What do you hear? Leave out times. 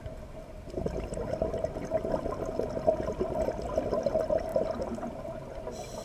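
Scuba diver breathing through a regulator underwater.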